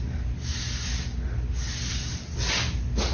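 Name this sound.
blowing through straw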